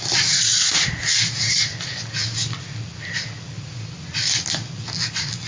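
Pencil scratching on drawing paper and the sheet rustling under the hand, in short irregular strokes, with one sharp tap about half a second in. A low steady hum runs underneath.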